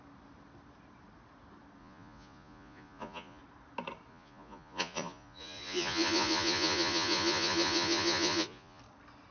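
A cordless drill spins the flywheel nut of a small generator engine for about three seconds, a loud steady whine, cranking the engine without it starting. A few sharp clicks come just before, as the drill is fitted to the nut.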